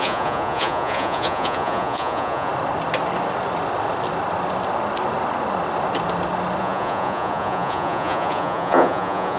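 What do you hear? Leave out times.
Scattered small clicks and taps of hands fitting a remote-start hood pin switch and its wire at a car's hood hinge, over steady background noise.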